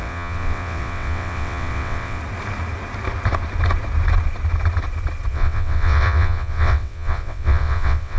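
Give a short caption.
Wind buffeting a helmet-mounted camera's microphone during a fast mountain-bike descent, over the rumble of tyres on a dirt trail.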